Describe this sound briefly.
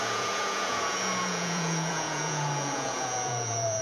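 Mehta LX-1325 CNC router spindle running at a steady speed with a loud, even whine.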